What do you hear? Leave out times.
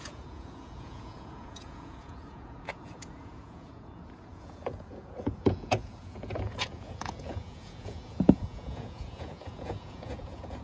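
Screwdriver working the screws of a VW Golf Mk6's plastic door card, with scattered clicks and knocks of tool on plastic trim.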